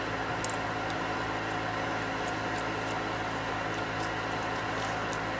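A steady mechanical hum made of several fixed tones, with a faint click about a second in and a few fainter ticks later.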